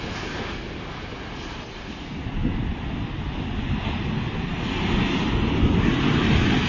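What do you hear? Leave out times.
Ocean surf breaking and washing over a rocky shore, with wind buffeting the microphone.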